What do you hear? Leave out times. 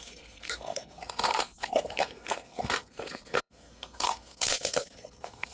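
Biting into chocolate-coated ice cream bars: the hard chocolate shell, studded with nut pieces, cracks and crunches in many sharp, irregular snaps, with chewing between bites.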